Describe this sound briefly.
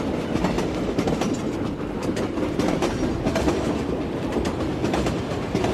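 Train running on rails: a steady low rumble with faint scattered clicks of the wheels.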